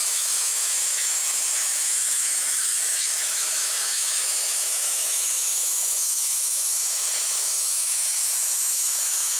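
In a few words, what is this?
pressure washer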